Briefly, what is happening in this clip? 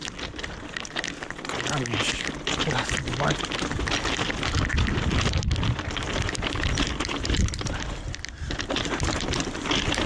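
Mountain bike rolling over loose railway ballast stones: tyres crunching on the gravel and the bike rattling continuously.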